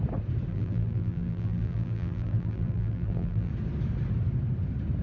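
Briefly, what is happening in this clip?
Steady low rumble of a boat under way, heard on board.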